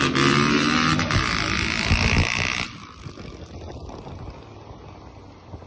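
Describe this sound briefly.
A 160 cc motorcycle engine revving hard while the bike is held in a wheelie, its pitch rising and falling, with heavy wind noise on the microphone.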